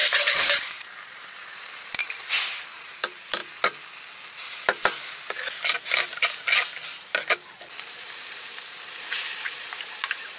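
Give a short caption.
Scattered sharp knocks and clinks.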